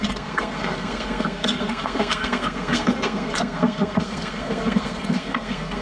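Wooden chopsticks clicking and scraping against a metal bowl as sauced potato-flour noodles are tipped out onto a wooden plate, with the wet slap of the noodles sliding out. A faint steady hum runs underneath.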